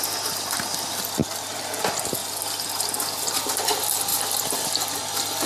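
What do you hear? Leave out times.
Aquarium water trickling steadily, over a faint low hum, with scattered short clicks.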